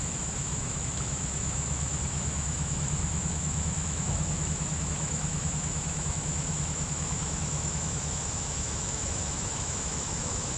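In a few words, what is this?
insects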